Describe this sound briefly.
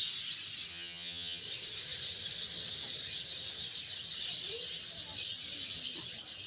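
An egg-bound hen budgerigar flapping and calling as it is caught by hand in a wire cage and held.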